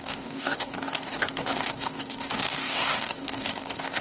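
Hands handling a coil of clear plastic tubing and its packaging: irregular plastic clicks and crinkles, with a longer rustle about two and a half seconds in, over a faint steady hum.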